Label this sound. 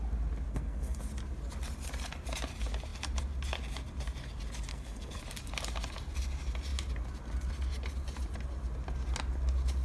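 paper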